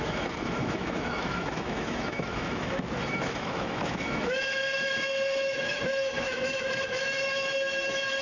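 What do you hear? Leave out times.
Rolling noise of a moving passenger train heard from a coach.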